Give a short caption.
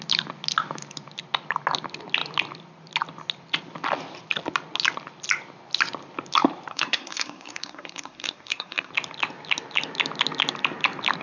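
ASMR mouth sounds close to the microphone.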